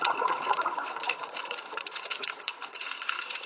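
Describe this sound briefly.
Underwater sound of a scuba diver breathing through a regulator, heard through the camera housing.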